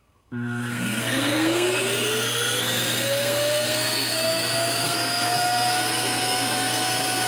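iRobot Roomba j7+ self-emptying base switching on abruptly about half a second in with a loud swoosh. Its suction motor spins up with a rising whine, then runs steadily over a low hum as it empties the robot's dustbin into the base.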